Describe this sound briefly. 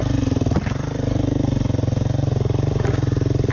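Enduro dirt bike engine running under load on a rough trail, the revs rising and falling with the throttle.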